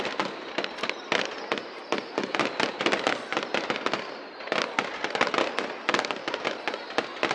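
Aerial fireworks going off in a dense, continuous crackle of overlapping bangs and pops, with a brief lull about four and a half seconds in.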